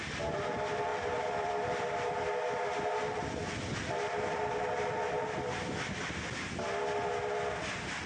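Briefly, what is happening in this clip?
A steam locomotive's whistle sounds a chord of several notes at once in about ten blasts, some long and some short, heard from a carriage behind it, with the train's wheels clattering on the rails underneath.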